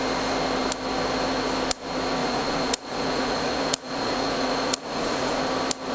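Pulsed laser ablating a bone sample, a sharp snap from each pulse's plasma about once a second, over a steady machine hum.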